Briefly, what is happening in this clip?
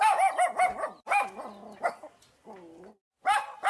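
Puppies yapping: many short, high-pitched barks and yelps in quick clusters.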